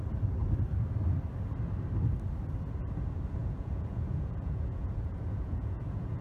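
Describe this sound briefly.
Steady low rumble of road and engine noise heard from inside a car cabin while driving at freeway speed.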